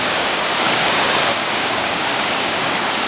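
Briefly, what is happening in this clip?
Whitewater rapids of a canoe slalom course rushing, a steady full hiss of churning water.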